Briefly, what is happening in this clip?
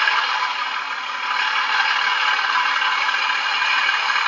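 Class 37 diesel engine sound, the English Electric V12 running with a clattering rattle, played by a LokSound v5 sound decoder through the small speaker of a OO gauge model locomotive.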